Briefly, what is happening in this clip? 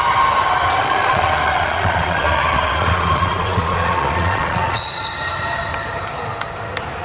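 Basketball play: a ball bouncing repeatedly on the court under a steady murmur of players' and spectators' voices.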